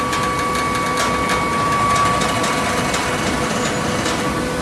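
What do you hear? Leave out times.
Steady hum of a fully automatic horizontal hydraulic baler running.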